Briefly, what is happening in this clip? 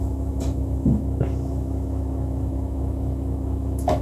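Scattered knocks and clicks of a spoon and a plastic butter tub as butter is scooped out and put into a bowl.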